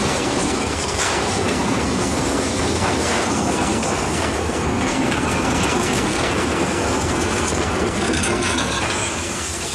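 Narrow-gauge steam train passing close by: the Px29 steam locomotive goes past, then its carriages roll by with wheels clattering on the rails. The sound dips slightly near the end.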